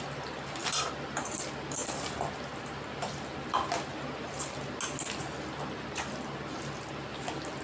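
Raw prawns in masala, with onion, capsicum and tomato, being mixed by hand in a steel bowl: irregular wet squelches and light clicks against the steel.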